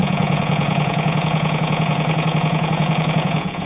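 Morse Fotomatic IV zigzag sewing machine running steadily while stitching through two layers of split leather: a motor hum with a fast, even needle-and-gear rattle, easing slightly near the end.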